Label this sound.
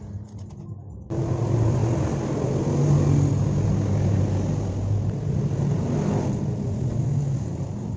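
hand tools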